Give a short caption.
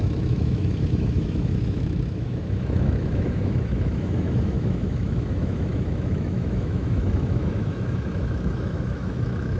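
Motorized outrigger boat (bangka) engine running steadily while under way: a loud, even, low drone that shifts slightly in tone a few times.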